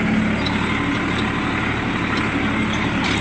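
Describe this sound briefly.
Sonalika tractor's diesel engine running while the tractor is driven, heard from the driver's seat.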